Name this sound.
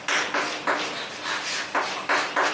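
writing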